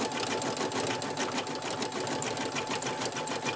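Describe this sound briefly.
Brother NV2600 embroidery machine stitching at a fast, even rate.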